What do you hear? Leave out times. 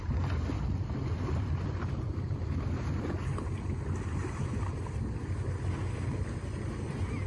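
Twin 5.3-litre LS V8 inboard engines of a Bayliner cruiser idling with a steady low rumble as the boat eases off its trailer at low speed, with wind buffeting the microphone.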